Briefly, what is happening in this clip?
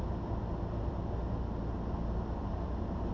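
Cessna 152's four-cylinder Lycoming O-235 engine and propeller droning steadily in flight, heard inside the cockpit with a strong low hum.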